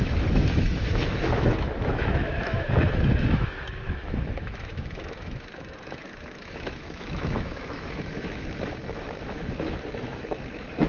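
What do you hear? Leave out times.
Mountain bike rolling over a rough trail, with wind buffeting the microphone and the tyres and bike rattling.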